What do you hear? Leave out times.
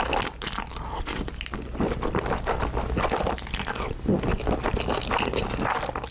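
Close-miked mouth sounds of eating jjajang instant noodles (Chapagetti): slurping and wet, crunchy chewing with many small clicks and squishes, over a steady low hum.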